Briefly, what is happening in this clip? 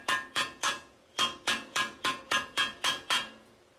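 Chipping hammer knocking slag off a freshly laid stick-weld bead on thin galvanized steel.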